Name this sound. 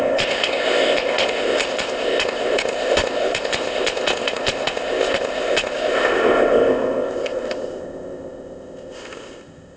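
rifle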